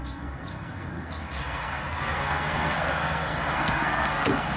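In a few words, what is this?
car door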